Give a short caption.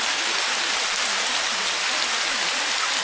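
Steady rain: an even hiss with scattered drop ticks, now and then a louder one.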